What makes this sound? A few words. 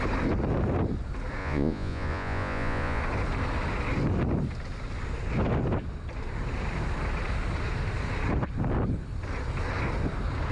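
mountain bike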